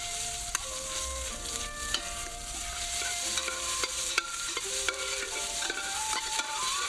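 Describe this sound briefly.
Red chili paste and curry paste sizzling in hot oil in a stainless steel pot, stirred with a metal ladle that clicks and scrapes against the pot over and over.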